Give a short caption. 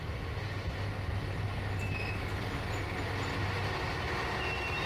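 Siemens Desiro diesel multiple unit running along the line.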